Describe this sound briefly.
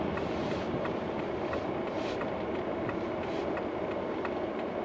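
Steady road and tyre noise of a car driving along a city street, heard from inside the cabin.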